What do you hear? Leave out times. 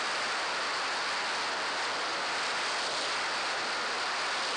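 Airflow rushing over an RC glider's onboard camera in flight: a loud, steady rush of wind noise with a steady high tone on top.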